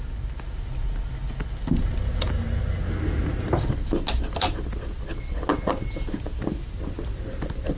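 Small scattered clicks and ticks of a precision screwdriver and small parts against an iPhone 12's metal frame and brackets as tiny screws are set and driven, the sharpest click a little past halfway.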